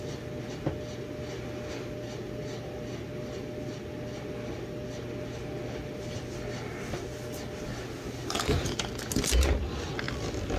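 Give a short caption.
Low steady hum with faint rustling and scratching of hands rubbing a bare belly and clothing.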